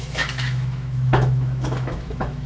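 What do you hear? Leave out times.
Knocks, clicks and a short rustle of hard plastic parts being handled on a desk during a UPS battery swap, over a steady low electrical hum.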